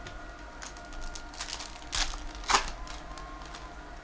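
Foil trading-card pack wrappers crinkling and cards rustling as they are handled, with light clicks throughout and two louder swishes a little past two seconds in.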